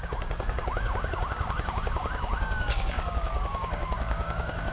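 Several emergency-vehicle sirens sounding at once: a fast up-and-down yelp for the first two seconds, then slower overlapping wails that fall and rise, over a heavy low rumble with a rapid chopping pulse.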